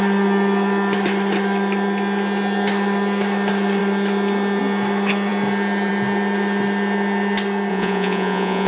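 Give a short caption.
Electric hot-air popcorn popper running, its fan and heater giving a loud, steady hum.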